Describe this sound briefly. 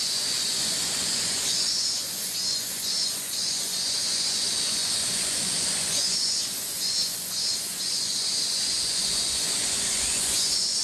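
Cicadas singing.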